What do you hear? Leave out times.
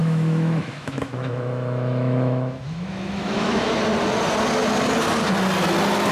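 Rally cars driving hard on a gravel stage one after another, among them a Subaru Impreza WRX. The engine note climbs and falls with each gear change and lift, with a hiss as each car passes.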